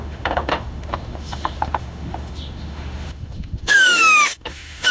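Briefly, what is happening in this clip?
Pneumatic wrench on an air hose running in five short bursts, the pitch falling during each one, as it drives in engine cover bolts. Before that, a few light clicks of parts and bolts being handled.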